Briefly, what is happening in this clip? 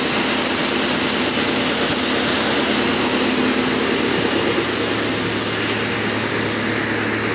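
Drum wood chipper running and chipping logs.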